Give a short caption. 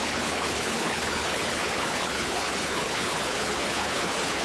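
A small waterfall pouring into a rocky pool: a steady, even rush of falling and churning water that does not change.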